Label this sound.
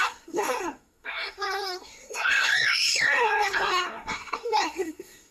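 baby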